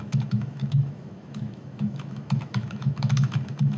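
Typing on a computer keyboard: a run of quick, uneven key clicks.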